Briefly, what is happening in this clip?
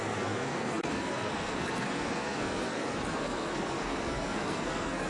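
Steady rushing of flowing river water, even and unbroken, with a few faint ticks here and there.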